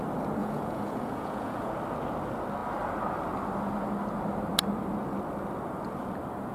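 Steady jet noise from a twin-engine Dassault Falcon 20 flying overhead, with a faint low hum underneath. A single sharp click about four seconds in.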